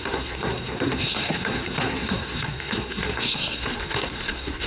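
A small Coleman propane gas canister being screwed by hand into the gas inlet of a portable gas camping shower heater: irregular light clicks and short scrapes of metal threads and fingers on the canister.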